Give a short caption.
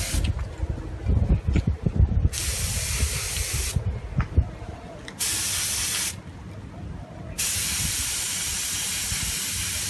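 Gravity-feed air spray gun hissing in five separate bursts.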